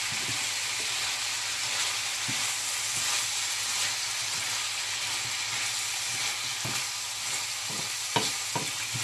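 Mixed vegetables, mostly shredded cabbage, frying with a steady sizzle in a hot pan as a wooden spatula stirs and turns them. Near the end come a few sharp scrapes and knocks of the spatula against the pan.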